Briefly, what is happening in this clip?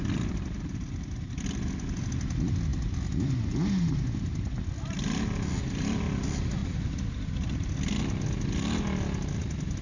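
Several motorcycle engines idling and rumbling together.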